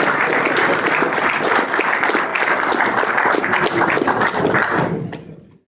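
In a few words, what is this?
applause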